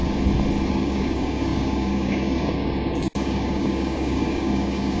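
Steady droning hum and hiss of background machine or electrical noise, with a stack of steady low tones; it cuts out for an instant a little over two and a half seconds in.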